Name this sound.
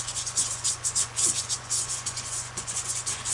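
paintbrush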